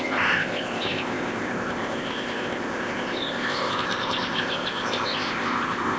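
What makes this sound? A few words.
engine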